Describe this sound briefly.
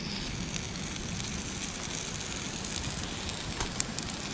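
Bacon and cherry tomatoes sizzling and crackling in a small frying pan.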